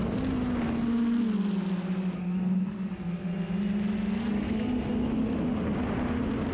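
Large 12S X-class FPV drone's motors and propellers whining in flight, heard from the onboard camera over wind noise. The pitch drops about a second in and climbs back about two and a half seconds in.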